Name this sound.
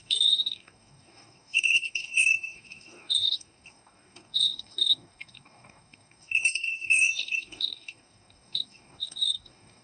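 bell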